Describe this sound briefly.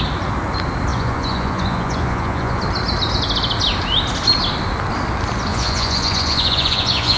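Steady low road and tyre rumble of a car driving over the steel-decked Bailey bridge and its approaches.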